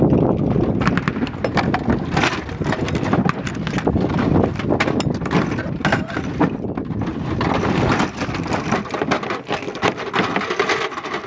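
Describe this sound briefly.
Belts of linked .50-calibre cartridges rattling and clinking as they are handled, a dense run of small metallic clicks.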